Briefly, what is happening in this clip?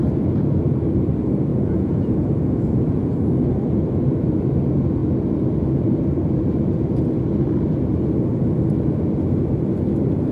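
Jet airliner cabin noise during the climb after takeoff: the steady, low rumble of the engines and airflow heard inside the cabin beside the wing.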